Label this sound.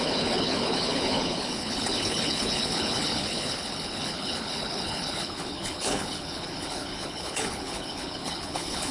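insects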